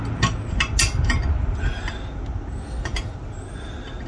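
Metal clicks and clinks from the loading pin and its fittings being handled on a plate-loaded Rolling Thunder grip setup: a sharp click about a second in, with a few lighter ticks before and after.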